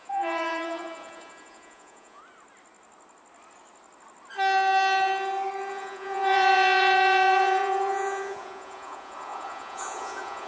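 Electric locomotive horn sounding one short blast, then two long blasts with a brief break between them, as an express train approaches. The train's running noise grows near the end.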